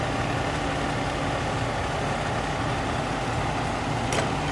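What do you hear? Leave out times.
Vehicle engine idling steadily, a constant hum.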